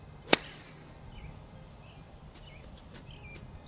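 A golf club striking a plastic wiffle ball on a full swing: one sharp crack about half a second in.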